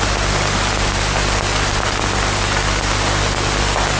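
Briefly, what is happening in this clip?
Steady hiss and low hum of an old film soundtrack, with faint scattered clicks and rustles of a cloth bundle being handled and unwrapped.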